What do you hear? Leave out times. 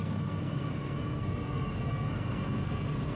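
Singapore MRT Circle Line train starting off from the station.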